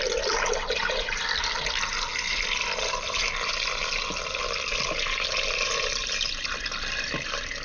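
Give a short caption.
Water poured in a steady stream from a glass measuring jug into an Instant Pot's stainless steel inner pot over chunks of meat.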